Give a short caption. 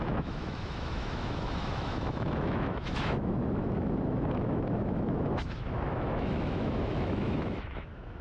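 Wind buffeting the camera microphone during a parachute descent under canopy.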